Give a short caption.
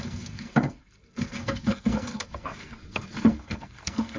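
Water splashing and sloshing, with many irregular knocks and slaps.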